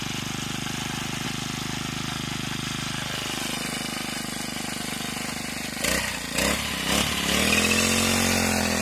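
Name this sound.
brush cutter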